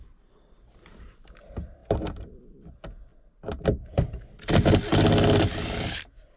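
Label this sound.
impact driver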